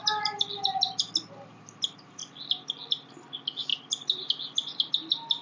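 Young cockatiel giving quick, high, repeated chirps, several a second with a short break about one and a half seconds in, while it takes formula from a syringe: the begging calls of a hand-fed chick.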